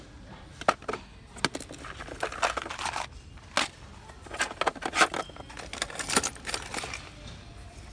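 Fishing tackle handled in a tackle box: small tins, line spools and a plastic compartment case clatter and knock against each other, a dozen or so sharp clicks with rustling in between.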